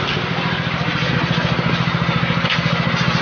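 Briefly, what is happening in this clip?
An engine running steadily at idle, a fast even throb, with a few sharp metallic clicks over it.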